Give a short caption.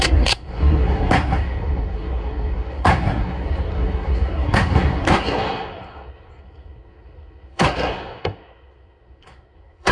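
FN FNX-45 Tactical .45 ACP pistol firing at an indoor range, each shot a sharp crack with a reverberating tail.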